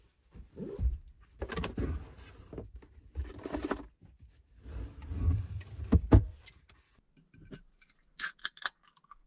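Handling noises inside a small camper: a seat cushion is lifted and a portable fridge opened, with a run of knocks, bumps and rustles and one loud knock about six seconds in, as a drink can is taken out and set on a table. A few sharp clicks follow near the end.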